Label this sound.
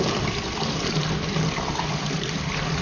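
pouring gasoline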